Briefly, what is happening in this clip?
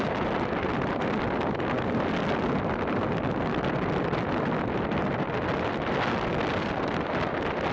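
Wind rushing over a bike-mounted camera's microphone at racing speed: a steady rush of wind noise.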